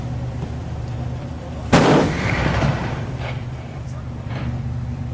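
A single shot from a ship-mounted 20 mm Oerlikon GAM-B01 cannon, a warning shot fired at a vessel's bow, about one and a half seconds in, with a reverberating tail that dies away over about a second. A steady low hum from the ship runs underneath.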